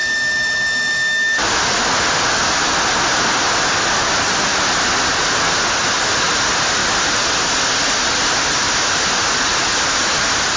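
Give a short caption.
Fighter jet turbofan engine running on a test stand with a steady high whine.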